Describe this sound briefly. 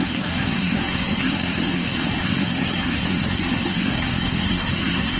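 Suzuki GSX400S Katana inline-four with a WR'S aftermarket silencer being started: a short burst of cranking.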